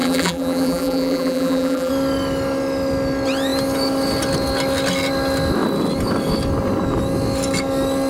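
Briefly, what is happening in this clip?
Takeuchi TB240 compact excavator running a RUT Mfg 42-inch Brush Eliminator, a hydraulic brush-mulching head, with its rotor spinning at full auxiliary flow. The machine holds a steady, unbroken hum.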